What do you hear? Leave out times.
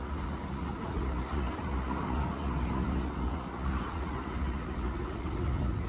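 Steady low rumble of outdoor background noise, with a constant low hum running under it.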